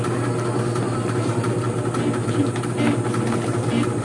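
Steady low mechanical hum, like a small motor running, holding an even level throughout.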